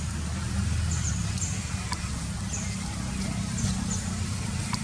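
Outdoor ambience: a steady low rumble, with short high chirps that fall slightly in pitch, repeating roughly every half second to a second.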